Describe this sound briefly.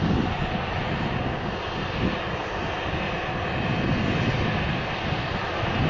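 Aircraft engines running at close range.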